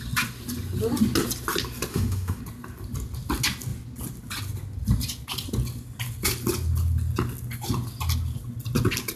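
A soccer ball being kicked and dribbled on concrete, with shoes scuffing the ground: a run of short, sharp knocks and scrapes at uneven intervals.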